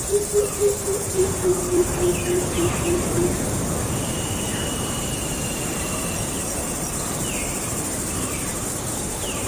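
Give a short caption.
Night jungle ambience.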